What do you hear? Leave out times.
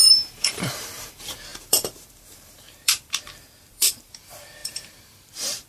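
Socket ratchet clicking and metal tools clinking as the chain adjuster bolts on a motorcycle swingarm are loosened.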